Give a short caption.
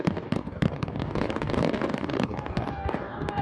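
Aerial fireworks shells bursting in rapid succession: a continuous barrage of bangs and crackle with no let-up.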